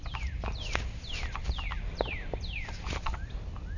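A bird calling in a run of quick whistled notes, each sliding down in pitch, about two a second, then a few shorter, flatter notes near the end. A few faint clicks sound underneath.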